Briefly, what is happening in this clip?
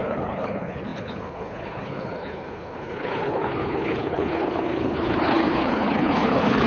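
Bell Boeing MV-22 Osprey tiltrotor on a low pass, its two proprotors and turboshaft engines getting louder as it approaches.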